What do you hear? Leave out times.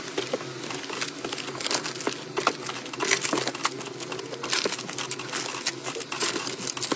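Plastic-wrapped soft packs of facial tissue crinkling, with soft knocks as they are handled and pushed into place on a cabinet shelf. It is a dense, uneven run of small crackles and taps.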